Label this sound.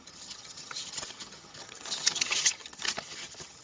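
paper leaflet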